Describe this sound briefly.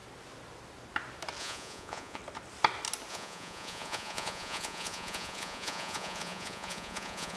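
Socket ratchet clicking in quick runs as small 8 mm bolts on the air filter housing cover are undone, with scattered clicks and knocks of the tool between runs.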